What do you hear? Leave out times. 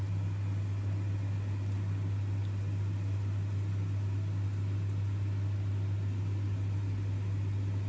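A steady low hum throughout.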